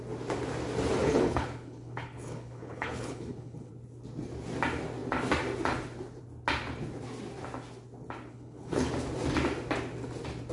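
Inflated latex balloons rubbing and squeaking against each other and against the column's metal frame as clusters are pulled off, with several separate handling noises.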